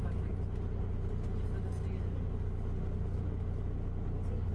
If Istanbul is an organism, the streets of Istanbul are the veins of the city. Its blood pressure is very low though. The vehicles are slow and bulky, the roads are often narrow and clogged. The bus, a major corpuscle, is waiting to get entirely packed with passengers, so that all capacities are fully in use. You will find a very complex and dense cell structure in the interior of the vehicle. Once you cannot move anymore, the bus may go on its way.